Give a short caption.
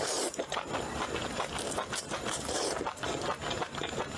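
Close-up wet chewing and slurping of enoki mushrooms in chili oil: a dense, fast run of mouth clicks and smacks as bunches of strands are sucked in and chewed.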